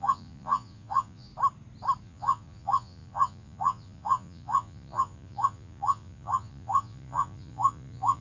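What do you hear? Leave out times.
White-breasted waterhen calling.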